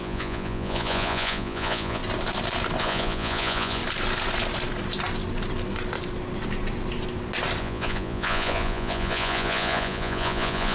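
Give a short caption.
Plastic zip-top freezer bag crinkling and rustling as it is handled and opened, a faint, irregular patter of small crackles.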